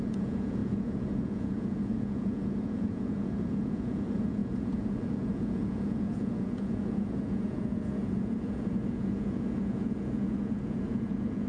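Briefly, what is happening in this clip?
Steady cabin noise of an Airbus A320 in flight, heard inside the cabin by the wing: a constant engine drone with airflow rush, unchanging throughout.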